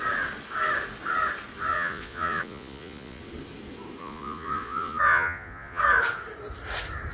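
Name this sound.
crow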